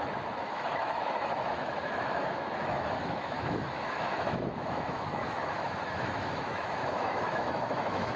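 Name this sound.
passenger train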